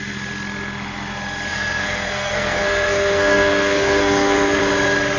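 Large radio-controlled scale model helicopter, a black Bell 222 in Airwolf livery, flying low past: a steady whine of its drive and rotor with several held tones, growing louder toward the middle as it comes closest and easing off near the end.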